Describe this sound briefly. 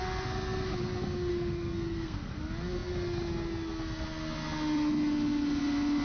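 Sport bike engine at high revs on a race track, its pitch rising and falling through the corners.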